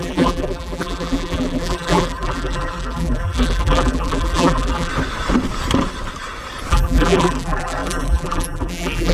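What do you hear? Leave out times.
Mountain bike riding down a rough trail: tyres rumbling over dirt, with frequent knocks and rattles as the wheels strike roots and rocks.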